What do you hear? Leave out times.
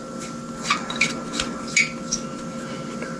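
Light metallic clicks and ticks as the bolts of a cam thrust plate on an LS engine block are turned in by hand.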